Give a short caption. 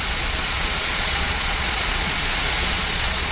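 Steady road noise inside a taxi driving in heavy rain: tyres hissing on the flooded road and rain on the car over a low rumble from the engine and road.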